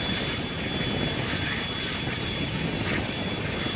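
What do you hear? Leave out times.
Jet aircraft engines running: a steady high turbine whine over a low rumble. The whine's pitch and loudness shift several times.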